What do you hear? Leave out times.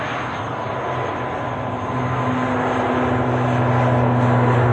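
Airbus C-295 twin-turboprop's Pratt & Whitney PW127G engines and propellers during takeoff.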